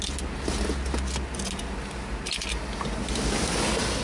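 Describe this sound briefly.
Clicks and knocks of an Opel Astra's interior being handled: the centre armrest lid moved early on.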